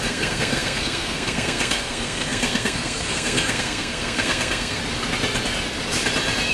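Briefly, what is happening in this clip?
Coal hopper cars of a fast-moving freight train rolling past: a steady rumble with the wheels clicking over the rail joints in a repeating clickety-clack.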